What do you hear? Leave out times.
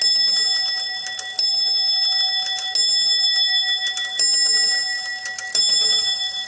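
Weight-driven eight-day longcase clock movement with faint escapement ticks.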